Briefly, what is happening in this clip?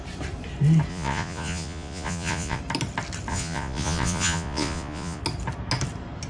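A metal spoon stirring and mashing potatoes in a glass baking dish: irregular clinks and scrapes against the glass.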